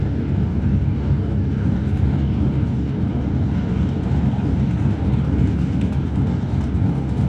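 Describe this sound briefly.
Yakovlev Yak-9 fighter's liquid-cooled V12 piston engine running as the plane taxis, with a steady propeller beat.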